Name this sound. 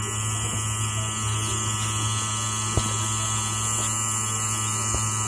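electrical hum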